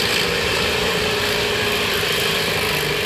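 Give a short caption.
Massey-Harris 55 tractor engine running steadily under heavy load while pulling a weight-transfer sled.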